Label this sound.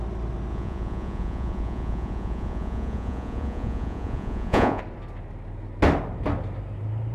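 diesel engine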